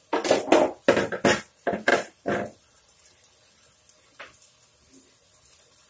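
A quick run of about six knocks and clatters of kitchen utensils over two and a half seconds, then one faint click near the end.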